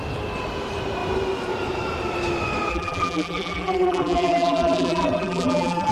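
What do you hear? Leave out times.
Nankai 8300 series electric train pulling into a station, getting louder as it approaches. Its motor whine glides down in pitch as it slows.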